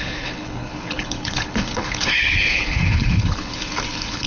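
Reef tank water running out of a siphon hose and splashing into a plastic bucket, with a few short knocks as the hose is moved from a full bucket to an empty one.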